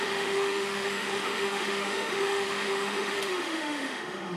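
Electric countertop blender running steadily, blending peach juice in its glass jar. About three and a half seconds in it is switched off with a click, and the motor's pitch falls as it spins down.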